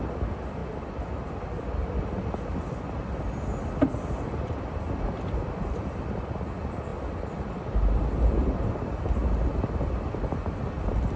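A car driving on a snowy road, with steady engine and road noise. There is a brief click about three and a half seconds in, and the low rumble gets heavier from about seven and a half seconds in.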